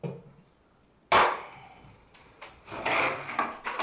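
A plywood board being handled: a light knock, then a loud sharp wooden bang about one and a half seconds in, followed by a run of scraping and knocking near the end.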